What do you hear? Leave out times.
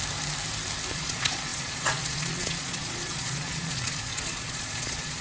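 Oil sizzling in a wok as shredded cabbage fries with onion and green masala, with a few clinks of a metal spatula.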